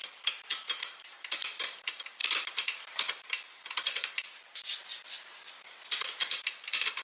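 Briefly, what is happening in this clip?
The Comandante C40 hand grinder's grind-adjustment wheel is being turned by hand, clicking through its settings one step at a time.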